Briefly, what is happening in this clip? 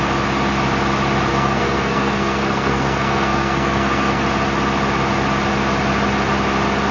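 Steady drone of an aircraft's engine or rotors, several constant tones at one unchanging pitch with no let-up.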